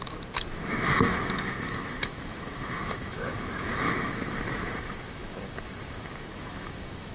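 A green crab being broken in half by hand for bait: a few sharp cracks of shell, the loudest about a second in, over faint handling noise.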